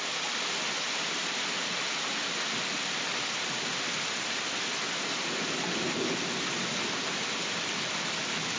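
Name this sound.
thunderstorm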